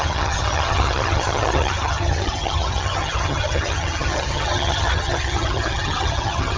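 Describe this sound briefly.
Steady hiss-like background noise with a low electrical hum from an open microphone and sound system.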